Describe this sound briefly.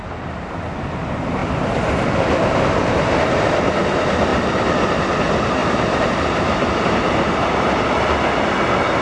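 Freight train of hopper wagons approaching and passing close by.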